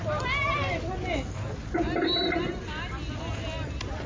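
Players and spectators shouting and cheering as a batter runs out a hit, with a louder burst of yelling about two seconds in.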